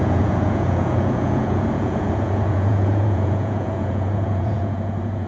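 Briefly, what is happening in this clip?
Diesel engine drone of an HST's Class 43 power car as the 4-car train moves away along the track. It is a deep, steady hum that fades gradually into the distance.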